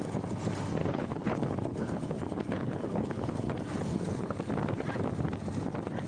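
Wind buffeting the microphone over a steady rush of moving-vehicle noise, with scattered rattling clicks.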